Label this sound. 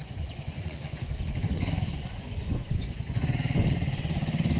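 engine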